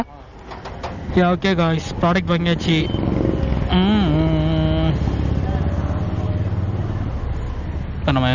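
A motorcycle engine comes in about three seconds in and then runs with a low, steady rumble. Voices talk over it.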